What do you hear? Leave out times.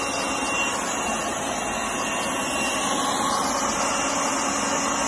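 OKP K8 robot vacuum cleaner running, a steady whir with a constant high-pitched tone over it.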